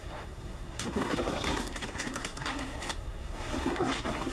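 Grip gear clattering as a hand rummages through a grip case: a dense run of small clicks and rattles of clamps and metal hardware, starting about a second in.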